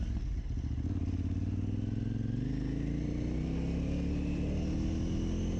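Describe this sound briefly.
KTM 950 Super Enduro R's V-twin engine running at low revs with a steady beat.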